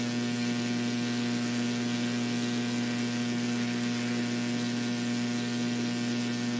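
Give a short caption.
Steady electrical mains hum with a buzz of many overtones over a faint hiss.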